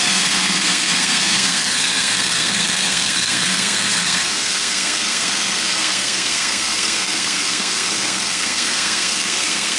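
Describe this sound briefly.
Tap water running in a steady stream into a bathroom sink and down the drain.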